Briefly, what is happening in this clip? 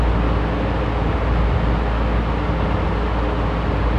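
Box fan running on its low setting: a steady, unchanging rush of air over a deep low rumble, with a faint steady hum.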